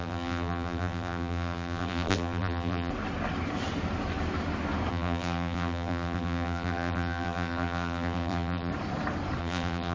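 Wood fire burning in a clay stove under a lidded wok steamer of boiling water: a steady low rumble with a few sharp crackles, the loudest about two seconds in.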